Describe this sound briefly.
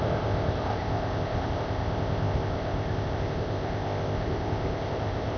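Steady low rumble of a furnace and heater running.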